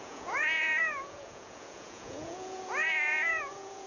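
Orange tabby cats yowling in a fight standoff. Two loud wavering wails rise and then fall, one about half a second in and one about three seconds in. A low, drawn-out yowl starts between them and runs on under the second.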